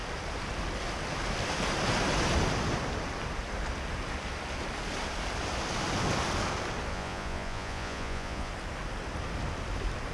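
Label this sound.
sea waves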